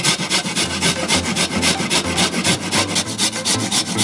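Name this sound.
grater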